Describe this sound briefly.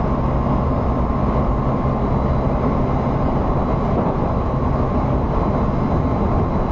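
Odakyu 1000 series electric train running, heard from aboard motor car DeHa 1311.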